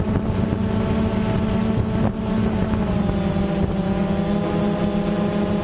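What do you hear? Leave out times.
Multirotor drone's electric motors and propellers heard from its onboard camera.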